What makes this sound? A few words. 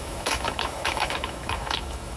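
battery cells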